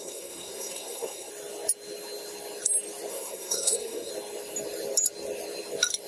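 Scrap brass fittings (old taps and pipe pieces) dropped one at a time into a crucible, clinking sharply about five times. A steady hum runs underneath.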